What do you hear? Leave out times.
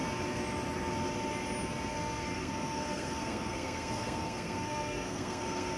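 Roller-type veneer dryer line running: a steady mechanical drone of its fans and roller drives, with a thin steady whine on top.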